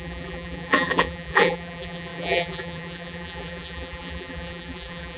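Two sharp clicks about a second apart, then faint rhythmic rubbing, a few strokes a second, as a skincare product is handled and worked in by hand.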